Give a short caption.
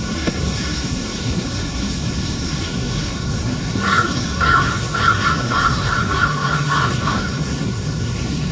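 Steady low outdoor rumble.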